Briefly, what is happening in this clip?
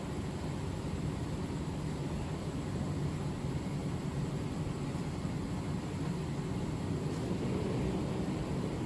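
A steady low rumble of background noise that does not change.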